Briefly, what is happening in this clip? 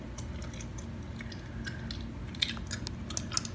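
Gum being chewed close to the microphone.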